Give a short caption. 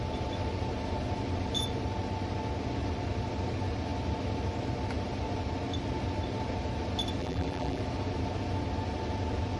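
Laminar airflow cabinet's blower running with a steady, loud hum, with a few faint clinks of steel forceps against a glass culture jar.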